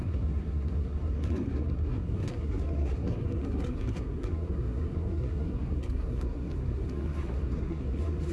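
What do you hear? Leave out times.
Prinoth Bison snowcat's diesel engine running steadily while driving, heard from inside the cab.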